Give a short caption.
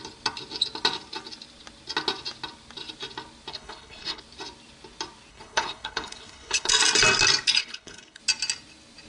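Small metallic clicks and clinks as a soldering iron and a copper wire are worked against a metal antenna connector while the wire element is soldered on. The clicks come in an irregular run.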